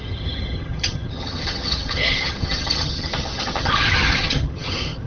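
A hit from a glass water bong: a lighter click about half a second in, then water bubbling in the bong for a few seconds as the smoke is drawn, with a couple of short sharp breaths near the end.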